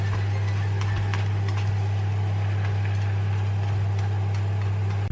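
Rice, chorizo and white wine sizzling in a frying pan while a slotted plastic spatula stirs and scrapes it, giving scattered short clicks. A loud, steady low hum runs beneath it all.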